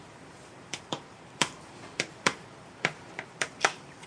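Chalk tapping against a chalkboard as characters are written: about nine faint, sharp clicks at an uneven pace, starting about a second in.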